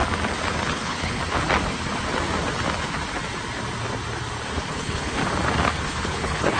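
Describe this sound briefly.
Motorcycle engine running steadily at cruising speed, under rushing wind noise on the microphone.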